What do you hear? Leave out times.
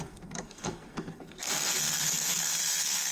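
A few light clicks as a tool is set on a screw.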